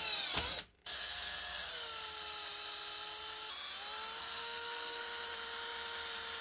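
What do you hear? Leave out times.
Cordless drill boring a hole through a steel frame tube.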